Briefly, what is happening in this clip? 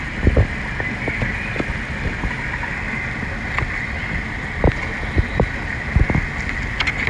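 Paper instruction leaflet rustling and crackling in short bursts as it is handled and unfolded, over a steady background hiss.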